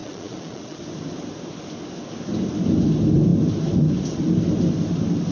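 Steady rain, with a roll of thunder that swells up about two and a half seconds in and slowly rumbles away.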